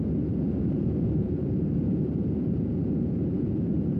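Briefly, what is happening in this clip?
Jet airliner cabin noise during the climb after takeoff: the engines and rushing airflow make a deep, steady noise heard from inside the passenger cabin.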